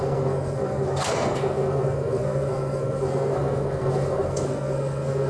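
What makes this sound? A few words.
shake table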